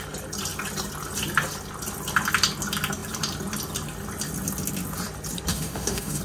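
Kitchen faucet running into a stainless steel sink while hands rinse a piece of skinned squirrel meat under the stream. Steady water noise with small, irregular splashes and clicks.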